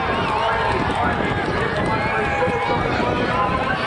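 Crowd chatter: many voices talking at once, steady throughout.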